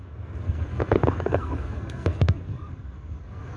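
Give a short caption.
Aerial fireworks shells bursting.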